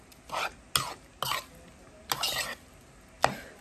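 Metal spoon stirring and scraping grapefruit pulp in a ceramic bowl: irregular sharp clicks of the spoon against the bowl, mixed with short wet scraping bursts.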